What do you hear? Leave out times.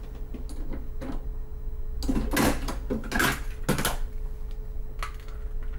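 Plastic clicks and rattles of a compact cassette being handled.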